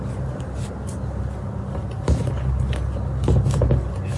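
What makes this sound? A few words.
clicks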